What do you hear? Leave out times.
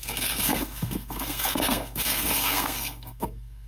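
Rustling and handling noise as a small black fabric pouch holding reusable straws and its wrapping are worked open by hand, in two stretches with a few sharp clicks.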